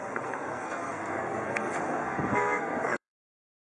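Steady outdoor noise with a short vehicle-horn honk about two and a half seconds in, then the sound cuts off suddenly a little after three seconds.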